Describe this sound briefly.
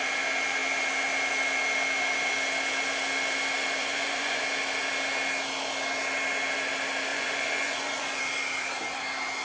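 Handheld hair dryer running, blowing wet pour paint across a canvas.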